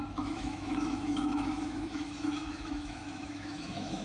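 Tap water running and splashing into a bathroom sink, with a steady low hum in the flow.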